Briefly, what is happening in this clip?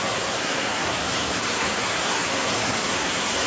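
Mountain creek rushing over rocks and small cascades: a steady, even rush of water.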